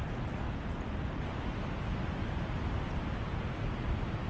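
Steady wind blowing across the microphone: an even, low rushing noise with no tone in it.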